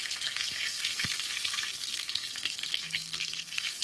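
Breadcrumb-coated pork cutlets frying in 350-degree oil in a skillet: a steady crackling sizzle, with one light tap about a second in.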